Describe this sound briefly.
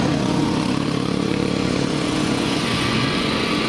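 Boeing 787-8 Dreamliner jet engines at takeoff thrust, a loud steady roar with a low drone as the airliner rolls down the runway and lifts off.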